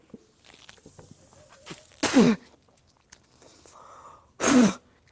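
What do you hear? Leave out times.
A man spluttering and choking after trying to swallow a mouthful of dry ground cinnamon: three explosive bursts of coughing or sneezing, with rough breathing between them.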